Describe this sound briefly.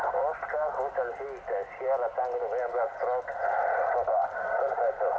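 A voice talking over HF radio, heard through the transceiver's speaker, with the thin, telephone-like sound of single-sideband voice reception.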